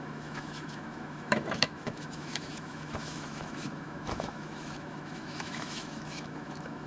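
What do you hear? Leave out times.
Paper envelopes and printed card stock being handled and shuffled on a cutting mat: scattered rustles, scrapes and light taps.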